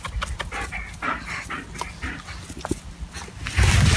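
A dog panting close by, with irregular rustling and steps on dry grass and leaf litter. A louder low rumble comes near the end.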